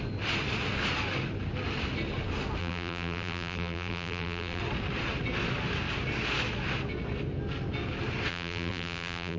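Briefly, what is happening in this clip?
Hurricane-force storm wind with driving rain, a loud, continuous rush that surges and eases in gusts over a steady low rumble.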